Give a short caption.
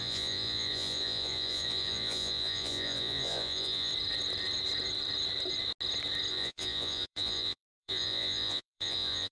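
Steady night chorus of crickets or similar insects, a constant high trilling.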